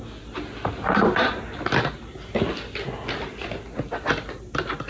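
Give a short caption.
Scattered clicks and knocks of hard plastic toy pieces being handled and fitted together, irregular.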